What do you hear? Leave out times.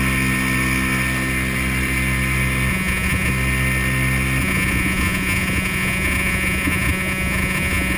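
Outboard motor of a small aluminium skiff running steadily under way, a constant engine hum that holds the same pitch throughout.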